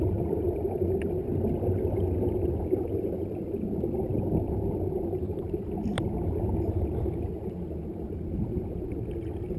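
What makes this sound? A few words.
underwater ambience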